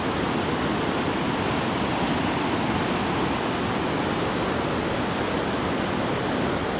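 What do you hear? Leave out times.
Whitewater of a mountain river rushing through a narrow rock canyon: a steady, unbroken rush of water.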